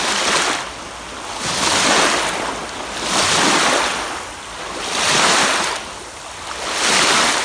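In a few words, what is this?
waves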